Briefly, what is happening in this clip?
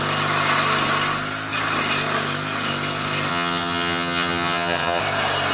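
Stump grinder running steadily under load, its engine droning while the spinning toothed cutter wheel grinds into a tree stump.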